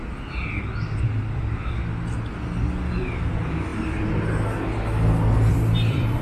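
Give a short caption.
Street traffic.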